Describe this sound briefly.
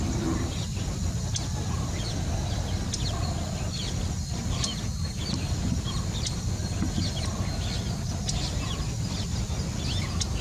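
Outdoor birdsong ambience: small birds give short sharp calls throughout over a steady high-pitched drone and a low rumble.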